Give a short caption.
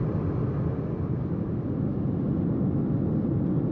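Steady cabin noise of a Boeing 787-8 in cruise flight, the rush of air past the fuselage and the distant engines.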